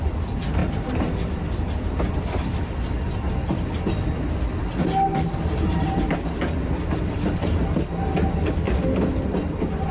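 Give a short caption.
The Baie de Somme heritage train running along the track: a steady rumble of wheels on rail, with frequent clicks and short squeaks and creaks from the carriages.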